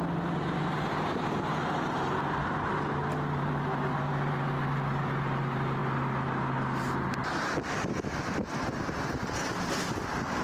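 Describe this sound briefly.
Highway driving noise from a moving vehicle.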